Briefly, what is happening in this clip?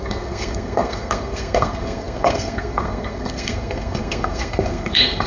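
Silicone spatula scraping and tapping inside a plastic food-chopper bowl as chopped apples are worked out into a baking dish: irregular light knocks and scrapes, a few sharper taps among them.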